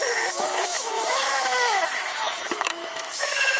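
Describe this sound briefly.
Corded electric drill spinning a polishing pad against the inside of an aluminium pan: a steady motor whine that shifts up and down in pitch now and then as the pad is pressed and moved.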